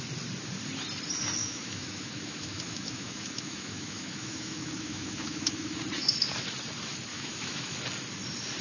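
Heavy rain drumming steadily on a tent, with a few sharper drop taps on the fabric. A faint low hum runs underneath from about half a second in until about six seconds in.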